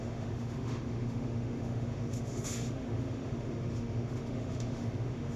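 A steady low mechanical hum, like a fan or cooling unit running, with a few faint soft clicks and rustles about two to three seconds in.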